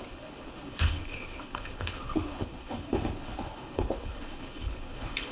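Hands handling an opened Nintendo Switch console on a silicone work mat: a handful of soft knocks and taps, the sharpest about a second in.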